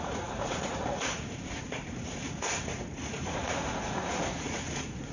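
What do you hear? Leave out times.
Bubble-wrap and plastic packaging being handled and pulled open by hand: crinkling and rustling, with a few sharp snaps.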